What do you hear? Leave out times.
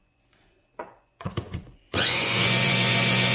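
Clicks and knocks of an electric mini food chopper's bowl, lid and motor unit being handled and fitted.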